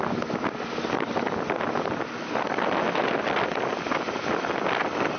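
Heavy wind buffeting the microphone over the rush of water from a boat under way at speed, gusty and uneven, louder from about halfway through.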